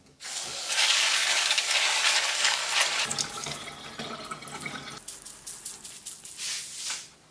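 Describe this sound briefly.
Water running from a tap into a sink, in several stretches that start and stop abruptly.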